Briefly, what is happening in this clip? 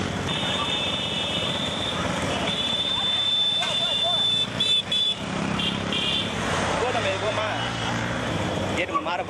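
Motorcycle engines running close behind racing bullock carts.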